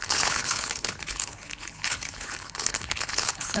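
Thin clear plastic packaging bag crinkling as it is pulled open and handled, a dense run of quick crackles.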